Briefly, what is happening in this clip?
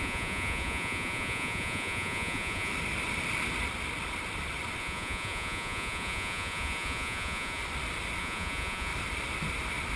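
Steady beach ambience: an even hiss of surf and wind with no distinct events.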